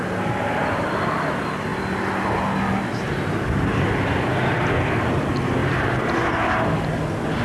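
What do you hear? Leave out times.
Muscle car engine running at a distance.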